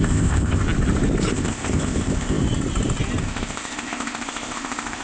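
A small boat engine running: a low rumble that eases about three and a half seconds in to a steadier, quieter hum.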